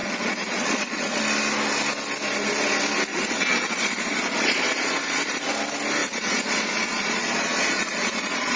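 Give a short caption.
A motor-driven machine running steadily, a continuous whirring hum with no breaks.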